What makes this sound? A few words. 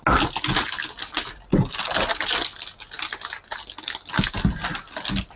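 plastic bag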